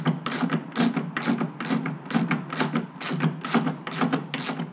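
Hand ratchet with a 7/8-inch socket clicking in quick, even strokes, about four clicks a second, as it runs a nut down a 5/8-inch wheel stud held in a bench vise to chase the stud's rough threads.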